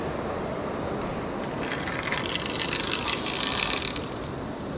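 Spinning fishing reel cranked after the cast, a rapid fine clicking for about two seconds in the middle, over a steady low background rumble.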